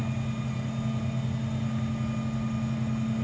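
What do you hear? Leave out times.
Machine running steadily: a low hum with higher whining tones that shift slightly a few times.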